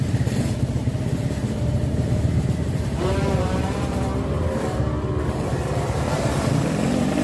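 Drag-racing motorcycle engines running loudly, revving up about three and a half seconds in and again near the end.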